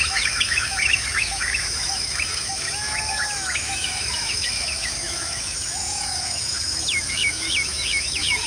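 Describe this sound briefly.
Many birds calling in a faint chorus: scattered short chirps and whistles, with several rapid trills.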